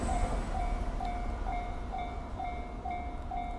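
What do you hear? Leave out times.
Japanese railroad crossing bell ringing in a quick, even, repeating rhythm.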